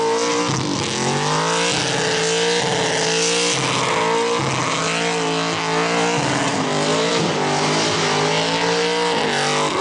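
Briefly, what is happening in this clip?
LS1 5.7-litre V8 in a VP Commodore doing a burnout: the engine is held at high revs, dropping and surging again over and over, with the hiss and squeal of spinning rear tyres.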